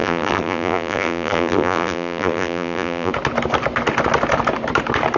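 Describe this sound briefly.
Fast, continuous typing on a Happy Hacking Keyboard (HHKB) with high-profile keycaps and silent sliders: a dense stream of key clacks in runs.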